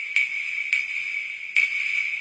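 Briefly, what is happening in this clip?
A small high-pitched bell in a Cantonese opera accompaniment struck again and again.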